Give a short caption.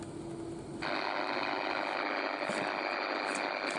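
Souness SNI-F100 portable radio switched over to the AM band: clicks from the band switch.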